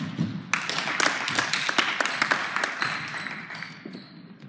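Basketball game sounds on a gym's hardwood court: ball bounces, knocks and shoe noise echoing in the hall. A dense clatter for the first three seconds thins out and gets quieter toward the end.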